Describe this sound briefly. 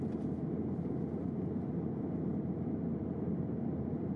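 Steady, deep roar of engine and airflow noise inside the cabin of a Boeing 737-800 airliner in flight.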